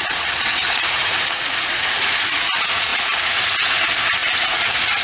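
Raw köfte (minced-meat patties) sizzling steadily in hot oil in a non-stick frying pan as they are laid in.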